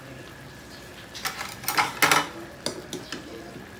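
Metal spoon knocking and scraping against a metal pan while turning chicken wings simmering in sauce: a cluster of loud clatters a bit under two seconds in, then a few lighter taps, over faint simmering.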